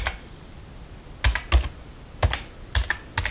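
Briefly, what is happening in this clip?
Typing on a computer keyboard, heard from some distance: irregular runs of key clicks broken by short pauses.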